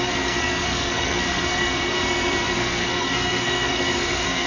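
Handheld belt sander running an emery belt wrapped around a steel crosshead pin, a steady grinding whine with several held tones, as it polishes scratches out of the pin. It stops abruptly at the end.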